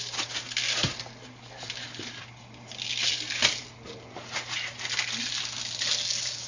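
Seasoning shaken from a plastic shaker jar, the granules rattling and hissing out in several bursts, with rustling of gloved hands and a couple of sharp taps of the jar.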